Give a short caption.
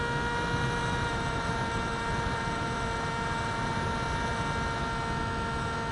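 RC aircraft's motor and propeller running in flight, heard through an onboard keychain camera.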